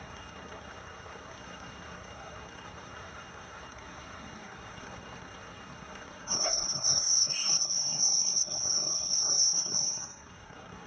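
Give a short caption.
1992 Ford F-700 dump truck idling steadily.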